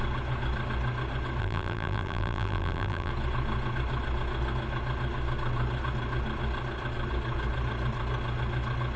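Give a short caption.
Piper J3 Cub's propeller engine idling steadily on the ground.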